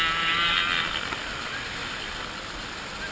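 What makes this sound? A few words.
model boat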